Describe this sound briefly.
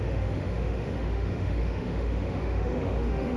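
A Hitachi chopper-controlled Tokyu 8500 series train running through a subway tunnel, heard from inside the passenger car as a steady loud rumble.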